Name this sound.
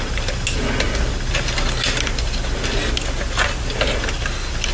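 wire handling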